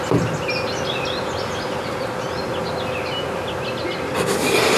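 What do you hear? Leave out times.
A flying insect buzzing around, swelling louder a few times as it passes close. There are a few light knocks and scuffs of sneaker soles on wooden deck boards.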